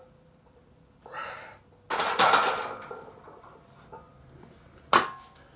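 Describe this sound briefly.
A barbell loaded to 275 lb set back into the power rack's steel hooks: a hard exhale.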